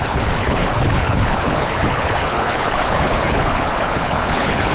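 Steady rush of running water with no distinct events.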